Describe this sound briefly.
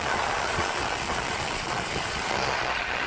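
Steady outdoor shipyard noise.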